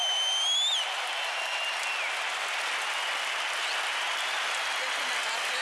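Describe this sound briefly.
Large concert audience applauding and cheering steadily in a big hall.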